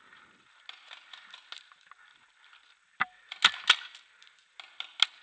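Paintball marker firing: sharp pops, three in quick succession a little past halfway, then two more near the end.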